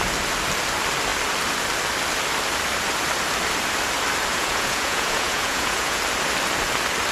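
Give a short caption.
Heavy rain falling steadily and evenly.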